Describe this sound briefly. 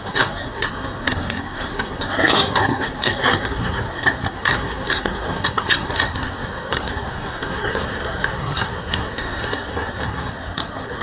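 Close-up eating sounds: chewing and lip smacks, with irregular sharp crackles as crisp fried tilapia and its bones are picked apart by hand.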